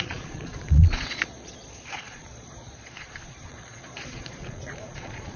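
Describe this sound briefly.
Insects trilling steadily in a high, finely pulsing chorus.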